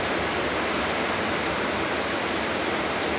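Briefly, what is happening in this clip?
Heavy rain pouring down in a steady, dense downpour: an even hiss with no breaks or changes.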